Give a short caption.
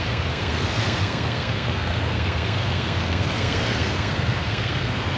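Steady low rumble of a car ferry's engines under a constant rush of wind and breaking sea.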